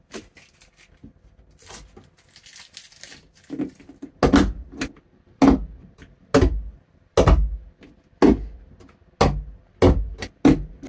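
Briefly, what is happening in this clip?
Handheld mini stapler clacking again and again as it is pressed against a plasterboard wall, driving #10 staples through 3D-printed plastic mount bases, with clicks and knocks of the plastic parts being handled between strokes.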